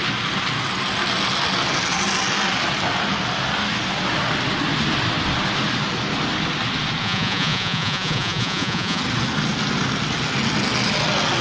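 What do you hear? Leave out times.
Model armoured train running around a layout.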